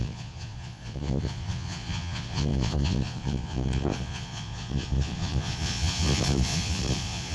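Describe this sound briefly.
Diesel-hauled passenger train approaching and passing close by: an uneven low rumble as the locomotive nears.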